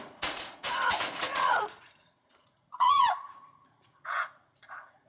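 Loud, harsh shrieks and screeches from a person playing a caged monkey, with a piercing squeal a little after two and a half seconds in, the loudest moment, then a few short cries.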